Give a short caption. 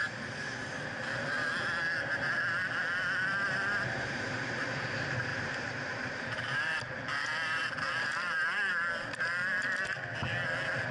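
2011 GasGas EC300's 300cc two-stroke single-cylinder engine running hard under a rider on a dirt track, its pitch rising and falling with the throttle. The throttle drops off briefly a few times.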